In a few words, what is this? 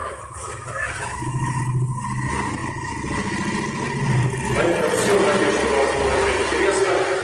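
motorcycle engine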